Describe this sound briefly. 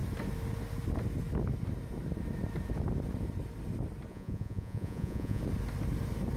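Wind buffeting the microphone, with a steady motor hum underneath from the mobile crane as it lowers the sailing yacht in its slings.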